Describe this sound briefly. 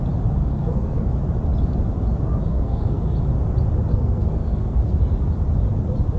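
Steady low wind rumble on the microphone.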